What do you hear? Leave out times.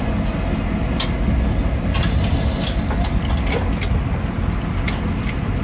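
Railroad crossing gate arms rising on their GRS gate mechanisms.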